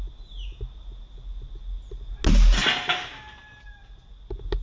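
Air rifle shot about two and a half seconds in, a sharp crack that fades over about a second; the shot knocks down the target. A few small clicks follow near the end.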